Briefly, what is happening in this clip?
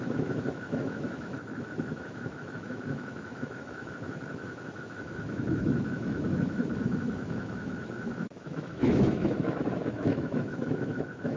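Steady heavy rain.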